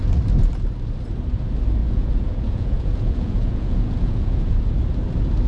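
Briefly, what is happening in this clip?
Honda car heard from inside the cabin, pulling away and accelerating.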